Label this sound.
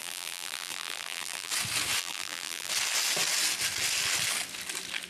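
plastic bag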